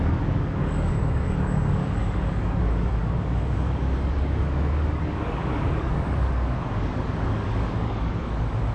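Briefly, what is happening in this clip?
Steady road traffic noise from a multi-lane road, with cars passing continuously.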